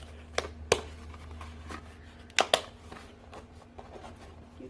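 A small cardboard carton being opened and handled by hand: a few sharp clicks and crackles of the card flaps and paper in two pairs, with lighter rustling in between.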